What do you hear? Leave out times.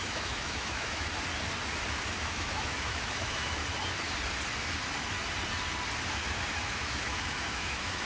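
Sawmill band saw running and cutting timber, a steady machinery drone with no break.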